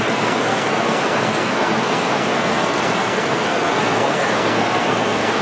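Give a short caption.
Steady rushing noise inside the passenger car of a JR East E233-series commuter train, with a low steady hum underneath.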